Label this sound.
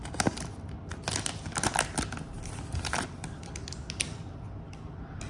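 pack wrapper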